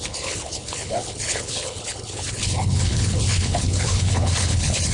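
Dry oak leaves crackling underfoot, with a bulldog snuffling as it noses through the leaf litter. A low rumble comes in about halfway through and makes the rest louder.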